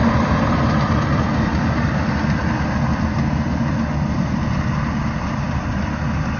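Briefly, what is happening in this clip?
Maxxi Bimo 102L rice combine harvester running steadily while harvesting rice, loud and close.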